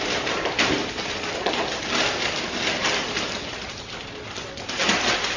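Groceries being unpacked from a canvas tote bag: an irregular rustling and crinkling of bag and wrapping, with small knocks as items are handled and set on the table.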